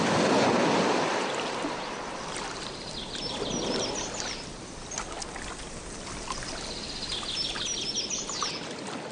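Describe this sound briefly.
Canoe paddle strokes in lake water, coming as a few slow swells of splashing and dripping, while songbirds sing and chirp.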